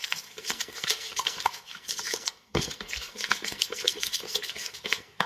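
A spoon stirring and scraping a thick spice marinade around a plastic mixing bowl in quick strokes. There is a brief pause and a thump about halfway through, then the stirring stops just before the end.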